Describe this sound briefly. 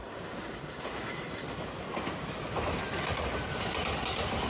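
Rapid Marine Liner electric train passing at speed: rumbling wheels with a run of rail-joint clicks.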